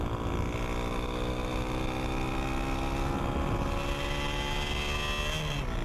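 Modified old Splendor motorcycle's single-cylinder four-stroke engine running under way, its pitch climbing steadily as it accelerates. The pitch dips sharply about five and a half seconds in, then carries on.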